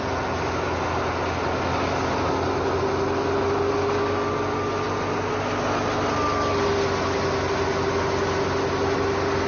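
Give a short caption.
Tractor-driven wheat thresher running steadily: the tractor engine and the threshing machine together make a loud continuous drone with a steady higher whine that wavers slightly in pitch.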